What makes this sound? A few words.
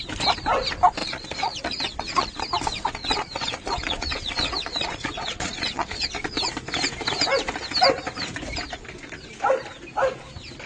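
chick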